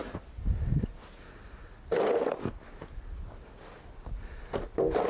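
Snow shovel blade scraping over snow-covered pavement as it pushes and lifts snow, in three main strokes: one at the start, one a little past one and a half seconds in and one about four and a half seconds in.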